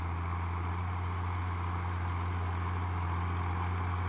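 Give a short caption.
John Deere tractor's six-cylinder diesel engine running steadily, a deep, even drone that grows slightly louder.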